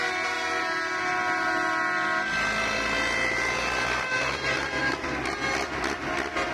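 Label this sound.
tractor horn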